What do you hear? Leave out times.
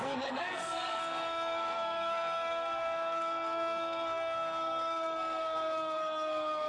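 Brazilian radio football commentator's goal call: a few shouted words.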